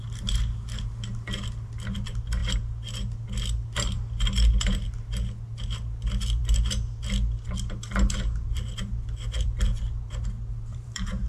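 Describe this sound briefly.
Metal hand-tool work on a tractor PTO housing: bolts, a tool plate and small parts clinking and scraping as a puller is fitted to compress the housing for snap-ring removal.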